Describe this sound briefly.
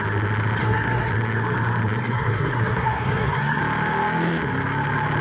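Ducati SS900's air-cooled L-twin engine running at road speed under a steady rush of wind over the microphone.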